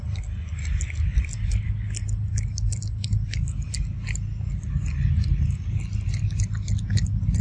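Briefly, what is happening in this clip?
Irregular crisp clicks and cracks of a macaque handling and chewing peanuts, over a steady low rumble.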